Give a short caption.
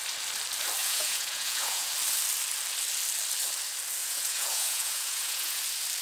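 Raw goat meat sizzling steadily in hot oil and ground-spice masala in a metal kadai, stirred with a spatula that scrapes the pan in short strokes now and then: the meat being seared (koshano) in the masala.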